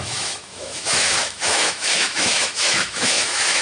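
Damp cloth wrapped around a pan lid rubbed back and forth over a fabric sofa cushion: a rasping scrub in repeated strokes, roughly two a second, dry-cleaning dust out of the upholstery. A sharp knock sounds right at the start.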